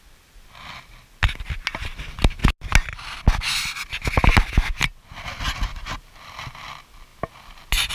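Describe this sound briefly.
Hand handling the action camera right at its microphone: rough scraping and rubbing with a string of loud sharp clicks and knocks on the housing as the camera is adjusted.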